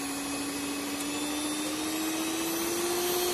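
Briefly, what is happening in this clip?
Miyako hand mixer's electric motor running with the beaters spinning freely: a steady whine that creeps slightly higher in pitch.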